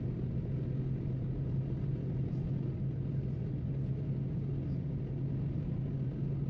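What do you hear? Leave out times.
Steady road and engine noise heard inside a car cruising at motorway speed: a constant low drone with tyre rumble, unchanging throughout.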